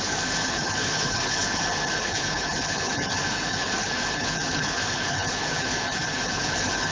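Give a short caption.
Steady hiss and hum of running aquarium equipment such as air pumps and filters, with a steady high whine over it and a few faint ticks.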